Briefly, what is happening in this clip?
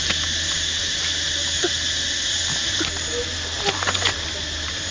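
Steady high-pitched chorus of insects droning, with a few faint short calls scattered through it.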